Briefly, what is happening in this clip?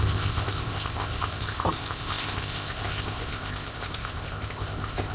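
Chicken tenders deep-frying in a skillet of hot oil: a steady bubbling sizzle, with a few sharp pops.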